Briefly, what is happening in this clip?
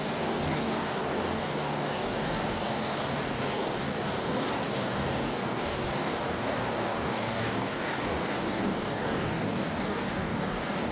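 Diesel engines of camouflaged armoured vehicles running steadily as a column drives past close by, a loud, unbroken engine noise.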